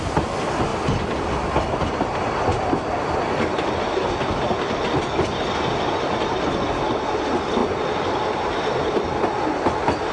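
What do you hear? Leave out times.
Narrow-gauge Ffestiniog Railway train running, heard at an open carriage window: a loud, steady rumble with the clickety-clack of wheels over the rails, as the carriages of another train pass close alongside.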